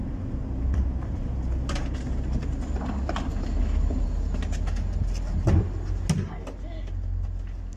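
A football being kicked around on bare ground: a few sharp thuds, the loudest about five and a half seconds in, over a steady low rumble, with children's voices.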